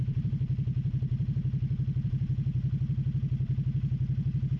Sound effects > Other mechanisms, engines, machines
puhelin clip prätkä (9)
Supersport, Motorcycle